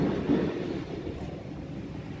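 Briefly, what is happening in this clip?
Metal-workshop clatter: a steady low rumble.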